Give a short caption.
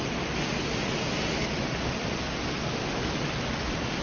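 Steady rushing of the Niagara River's Whirlpool Rapids, an even wash of whitewater noise.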